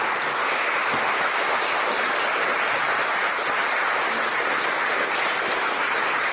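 A roomful of people applauding, steady dense clapping.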